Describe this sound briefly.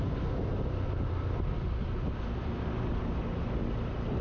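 Motorcycle engine running steadily under way, with wind buffeting the camera's microphone.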